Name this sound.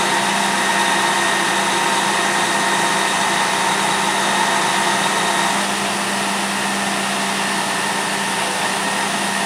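boom truck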